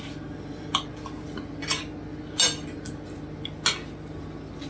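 Knife and fork clicking and scraping against a ceramic plate while cutting food: a few separate sharp clinks, the loudest about two and a half seconds in.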